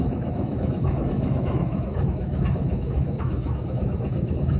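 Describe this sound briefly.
Electric motor and gearbox of a horizontal spiral accumulator running its large ring-gear drive, the pinion meshing with the ring gear in a steady mechanical rumble, with a thin steady high whine above it.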